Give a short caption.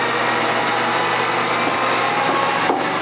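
Acer 1760G geared-head engine lathe making a dry facing cut in 4140 pre-hard steel: a steady machining whir with the headstock gearing's whine creeping slowly upward, because constant surface speed raises the spindle speed as the tool moves in toward the centre.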